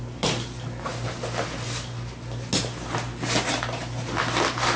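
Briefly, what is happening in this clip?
A tactical backpack being handled and its compartments opened: fabric rustling and scraping.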